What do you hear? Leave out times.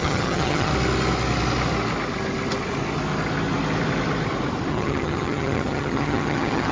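Old diesel forklift engine running steadily.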